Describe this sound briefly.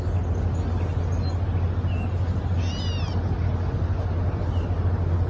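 Short, high, mewing chirps from a bird.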